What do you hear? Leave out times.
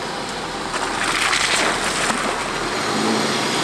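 Holden Adventra crawling slowly through a muddy, rutted track.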